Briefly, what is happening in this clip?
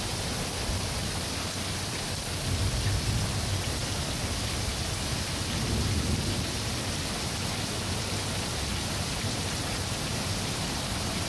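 Heavy thunderstorm downpour: a steady, dense hiss of rain falling on pavement and roofs.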